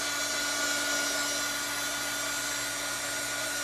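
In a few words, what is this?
heat gun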